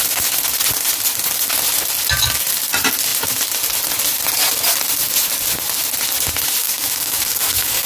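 Egg-coated rice frying in oil in a pan over high heat: a steady sizzle with fine crackles, and two sharp knocks about two and two and a half seconds in.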